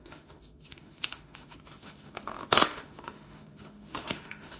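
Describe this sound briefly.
Paper rustling and tearing as a folded, stapled sheet is pulled open by hand.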